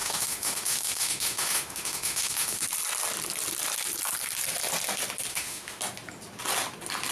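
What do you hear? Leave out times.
Crinkly wrappers being twisted open and crumpled as Raffaello coconut sweets are unwrapped, an irregular crackling with a few short pauses.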